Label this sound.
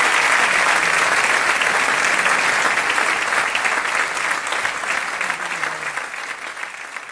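applause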